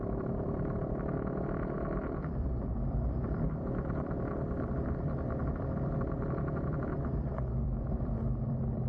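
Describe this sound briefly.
A road vehicle's engine running under way, over a low rumble of road noise.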